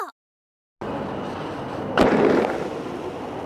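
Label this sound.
firework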